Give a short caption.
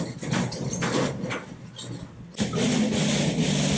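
Metal flatbed hand cart rolling over a concrete walkway, its wheels and deck rattling with scattered clicks and knocks.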